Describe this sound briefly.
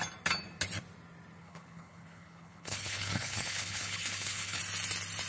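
Stick-welding electrode tapped against the steel plates several times, giving sharp clicks, to strike the arc.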